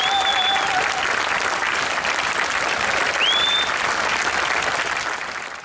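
Large crowd applauding and cheering, with a held call in the first second and two short rising whistles. The applause fades out and cuts off to silence near the end.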